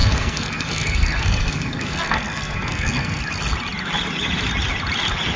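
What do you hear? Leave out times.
Spinning reel being cranked to retrieve a lure, its gears whirring with a fast run of fine ticks.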